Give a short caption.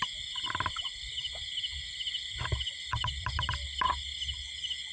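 A steady, shrill chorus of night insects with a fast pulsing trill.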